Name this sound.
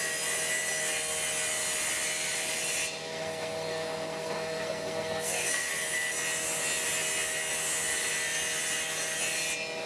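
table saw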